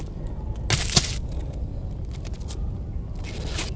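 A digging tool working in loose soil at the roots of a bidara shrub: a short scrape about a second in and fainter scrapes near the end, over a faint low rumble.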